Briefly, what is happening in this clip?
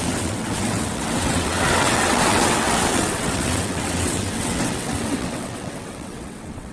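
Freight train of covered hopper wagons passing close by at speed: steady clatter and rumble of the wagons' wheels on the rails.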